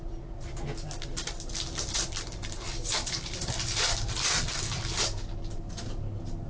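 Foil wrapper of a Topps Chrome trading-card pack crinkling and tearing as it is opened by hand, followed by the cards being handled: a run of short crackling rustles, busiest in the middle.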